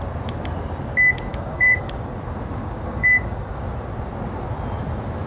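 Three short high-pitched beeps from a 2022 Toyota Avalon, about a second in, just before two seconds and a little past three seconds, as the key fob's lock button is pressed three times in the remote-start sequence.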